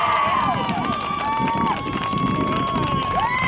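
Several spectators shouting and cheering at once, their voices overlapping, with one long held high yell lasting about two seconds through the middle.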